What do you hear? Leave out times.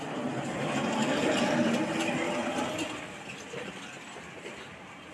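A motor vehicle passing.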